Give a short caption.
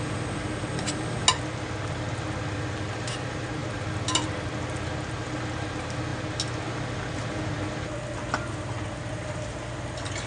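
Pork-wrapped eggplant rolls sizzling steadily in a frying pan.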